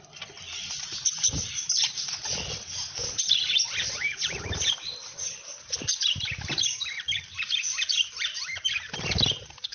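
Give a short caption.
A flock of budgerigars chattering in a constant stream of short, high chirps, with wing flaps and scuffles in the cage.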